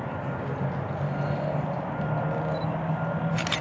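Steady low mechanical hum, with a short cluster of sharp clicks about three and a half seconds in.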